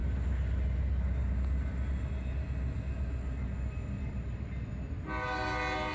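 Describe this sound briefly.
BNSF intermodal freight train passing close by: its diesel locomotives and cars roll past with a heavy low rumble.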